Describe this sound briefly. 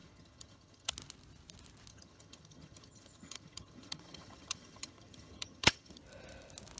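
Wood fire crackling, with irregular sharp pops, a few much louder than the rest.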